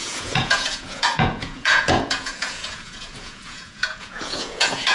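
Spoon clinking and scraping against stainless-steel plates and bowls during a meal, in scattered short clatters, with slurping as food is eaten straight off a lifted plate.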